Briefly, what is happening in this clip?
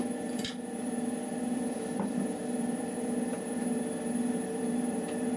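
Wood lathe running steadily with a humming motor, without cutting, with a couple of light clicks as a tool is handled.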